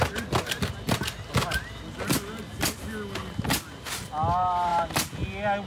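Pneumatic roofing nailers driving nails through asphalt shingles: a string of sharp, single cracks, about a dozen at uneven spacing, roughly every half second to a second.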